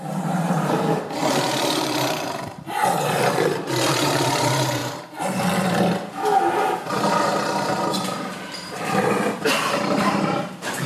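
Big cat roaring: a string of about ten loud roars, each a second or so long with brief breaks between, starting just after a short gap.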